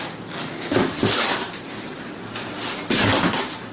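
Large cardboard boxes being handled: two knocks about a second in, then cardboard scraping, and another bout of knocking and scraping near the end.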